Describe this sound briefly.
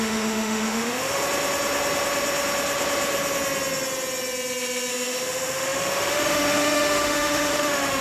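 Electric motor and propeller of a HobbyZone Firebird Stratos RC plane whining in flight, heard close up from a camera mounted on the plane, over a steady rush of wind.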